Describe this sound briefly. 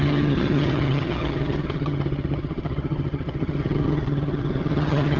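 Sport motorcycle's engine running at low speed.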